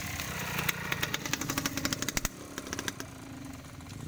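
Dirt bike engine running close by as the trail motorcycle rides past through mud. A rapid run of sharp clicks and knocks comes over it from about a second in, with the loudest near the middle.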